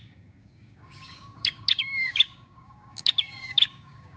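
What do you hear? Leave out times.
A caged prenjak (tailorbird) calling: loud, sharp chirps, each dropping quickly in pitch. They come in quick runs of two to four with short pauses between the runs.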